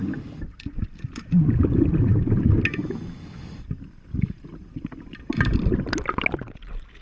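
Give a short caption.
Scuba diver breathing through an open-circuit regulator underwater.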